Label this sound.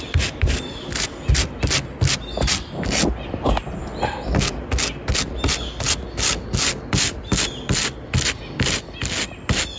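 brush scrubbing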